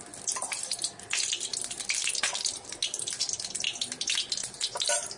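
Small irregular crackles and clicks as mustard oil is spooned into a steel kadai and spread around the pan.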